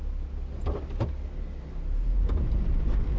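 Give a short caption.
Vehicle engine and drivetrain rumbling steadily under load while driving through deep snow on a woodland trail.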